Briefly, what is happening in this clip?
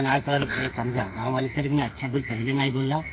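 Steady high-pitched chirring of crickets, with a man's low muttering voice under it.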